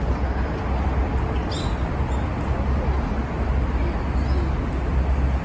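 Steady outdoor background noise with a low rumble throughout, and a brief faint high chirp about two seconds in.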